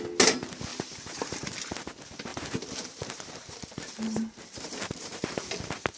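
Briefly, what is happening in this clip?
Irregular knocks and clatter of split firewood being handled and loaded into a metal stove.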